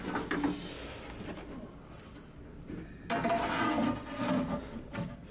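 A large round metal tray laid as a lid onto a wide metal cooking pot, clanking and scraping against the rim with a ringing burst about three seconds in and lighter knocks before and after.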